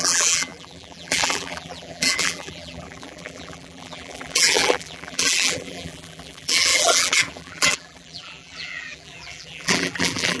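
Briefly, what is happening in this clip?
Aluminium cooking pot and lid clattering on a clay wood-fired stove.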